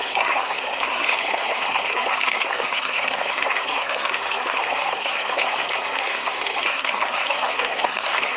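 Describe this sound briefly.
Shallow stream running over stones, a steady babble of water that does not let up.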